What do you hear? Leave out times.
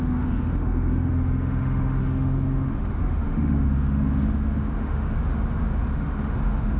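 BMW roadster driving along, its engine running under steady load over road and wind noise. The engine note shifts pitch a few times as speed changes.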